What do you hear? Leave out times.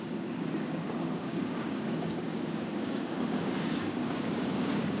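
BNSF intermodal freight train rolling past, its steel wheels clicking over the rail joints in a steady dense rumble.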